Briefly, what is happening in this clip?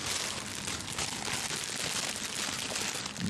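Clear plastic bags of small LEGO pieces crinkling as they are handled and shaken, with a dense clatter of tiny plastic clicks; the loose pieces are being mixed inside the bags.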